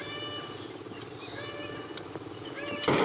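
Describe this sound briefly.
Dry clods of earth being handled and dropped into a metal wheelbarrow.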